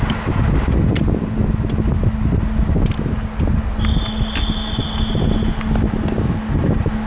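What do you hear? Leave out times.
Railway locomotive or train machinery running with a steady hum and uneven rumble, broken by several sharp clicks.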